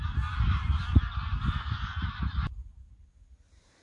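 A large flock of geese flying overhead, many birds honking at once in a dense overlapping chorus, with a low wind rumble on the microphone. The honking cuts off suddenly about two-thirds of the way through, leaving near quiet.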